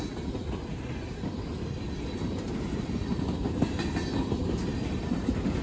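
Empty coal hopper cars rolling past close at speed: a steady, loud rumble of steel wheels on rail with a clickety-clack rattle.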